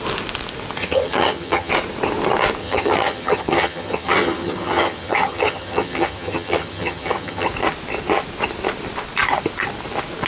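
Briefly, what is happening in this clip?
Close-miked eating of crispy fried food, a potato smiley and a pan-fried dumpling (gunmandu): sharp, irregular crunches with chewing between them.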